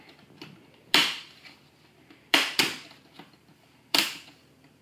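Plastic screen bezel of a Gateway NE56R49u laptop snapping free of its retaining clips as it is pried off by hand: four sharp clicks, one about a second in, two in quick succession near the middle, and one near the end.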